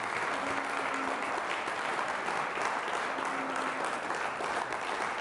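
Audience applauding steadily after the hammer falls on a sale, with a man's drawn-out boos sounding a couple of times over the clapping.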